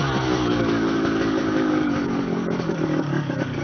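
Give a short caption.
Honda NSR250 two-stroke V-twin with a Tyga 300 conversion, running through a new stainless Tyga full exhaust with expansion chambers.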